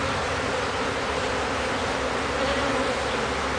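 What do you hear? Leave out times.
Honey bees flying around an open hive, a steady many-bee buzz with single bees now and then humming close by and drifting away.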